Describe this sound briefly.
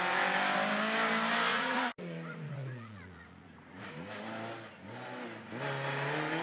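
Rally car engines revving hard as several cars, one after another, brake and accelerate through a corner, the engine pitch sweeping down and climbing again with each gear change.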